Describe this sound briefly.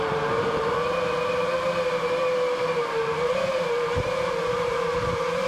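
FPV quadcopter's brushless motors and propellers whining loudly, heard from the camera mounted on the drone.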